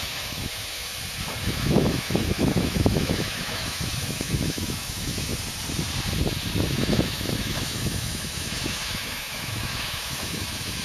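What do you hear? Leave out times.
Narrow-gauge steam tank locomotive hissing steam at close range, with faint irregular chuffs and clanks under the hiss while the engine moves slowly.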